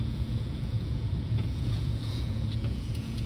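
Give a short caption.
Seibu 2000 series electric train running at speed: a steady low rumble of wheels and running gear, with faint motor tones that shift slowly in pitch.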